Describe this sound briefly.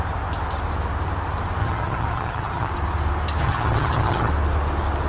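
German Shorthaired Pointer puppy tussling with a large stuffed teddy bear on grass: scattered light clicks and scuffles over a steady low rumble.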